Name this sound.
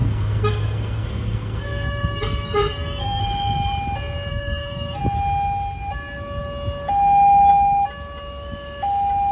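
crossing siren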